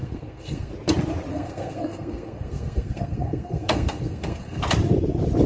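A bird cooing in low notes, with a few sharp clicks about one, four and five seconds in.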